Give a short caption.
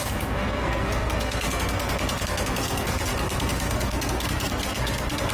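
White-bellied caique's claws clicking rapidly and irregularly on a wooden tabletop as it hops and scuttles about, over a steady low hum.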